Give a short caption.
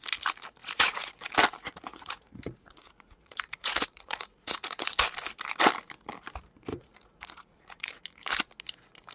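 Shiny foil wrappers of Prizm basketball trading-card packs being torn open and crumpled by hand, crinkling and tearing in quick, irregular spurts.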